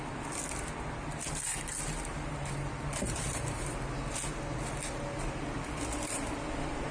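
Plastic cling film crinkling in scattered short bursts as a hand handles and presses it down over a bowl, over a low steady hum.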